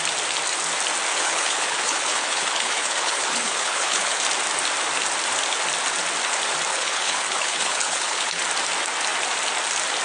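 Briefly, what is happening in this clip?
Thunderstorm rain falling in a steady downpour, a constant hiss dotted with many small sharp drop ticks.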